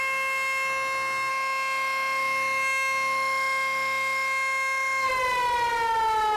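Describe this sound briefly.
American Signal T-121 outdoor warning siren sounding a steady tone during a test.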